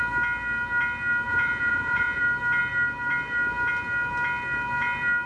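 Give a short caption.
A passing train's rumble on the rails.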